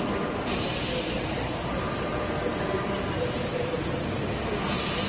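IBARMIA ZV 50/3000 vertical machining center running with coolant spraying inside its enclosure, a steady mechanical din. A bright hiss comes in under a second in, swells briefly near the end, and cuts off just before it.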